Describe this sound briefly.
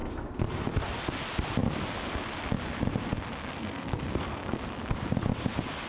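Fireworks display at full tempo: aerial shells bursting one after another in a dense, unbroken barrage of bangs, with crackling stars hissing between them.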